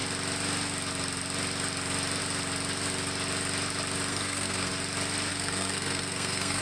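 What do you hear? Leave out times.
Briggs & Stratton Classic lawnmower engine pull-started from cold after priming.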